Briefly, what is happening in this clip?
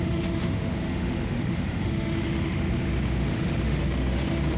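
Diesel construction machinery running on a roadworks site.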